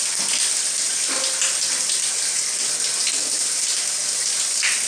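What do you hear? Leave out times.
Water from a shower spraying and splashing onto a bathroom floor, a steady hiss.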